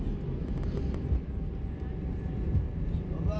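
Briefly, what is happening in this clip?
Jet airliner's cabin noise on the landing rollout.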